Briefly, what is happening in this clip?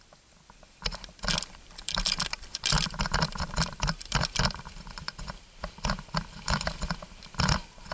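Mountain bike descending a rough dirt trail, picked up by a camera mounted on the handlebars: dense, irregular rattling and clattering of the bike and camera mount over bumps.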